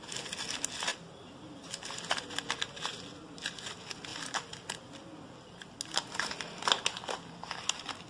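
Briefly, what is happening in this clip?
A small zip-lock plastic bag crinkling in the fingers as tiny beads are shaken out of it, in short bursts on and off.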